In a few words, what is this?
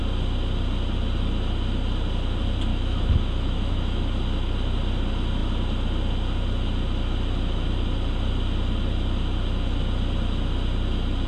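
background noise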